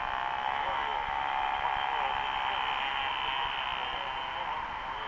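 Engine of a radio-controlled model airplane whining in flight, a steady high-pitched drone that swells a little in the middle and eases near the end as the plane passes.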